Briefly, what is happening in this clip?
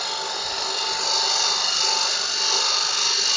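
Wood lathe running with a steady motor whine while a hand-held turning tool cuts the spinning tigerwood box blank.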